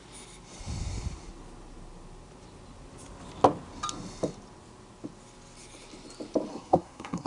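Small tools and a metal scope body handled on a wooden workbench: a soft rumble about a second in, then scattered sharp clicks and knocks. The loudest knock comes about halfway through, and a quick cluster of knocks follows near the end.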